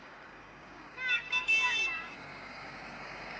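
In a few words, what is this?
tractor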